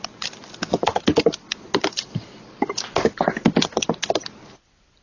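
Irregular light taps and clicks in a quick, uneven run like typing, stopping about four and a half seconds in.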